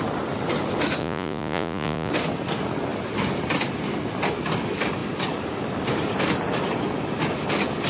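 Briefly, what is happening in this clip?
John Deere 1433 small square baler working at full tilt, pulled by a tractor: a steady loud mechanical clatter with rapid, repeated clacking from the plunger and moving parts as hay is compressed and pushed out along the bale chamber.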